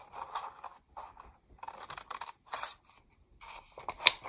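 Scissors cutting through a sheet of patterned paper: a run of short snips, a brief pause a little past two and a half seconds in, then more snips with the sharpest, loudest one near the end.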